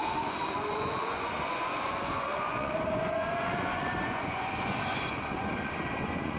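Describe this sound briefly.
Alstom Citadis tram pulling away.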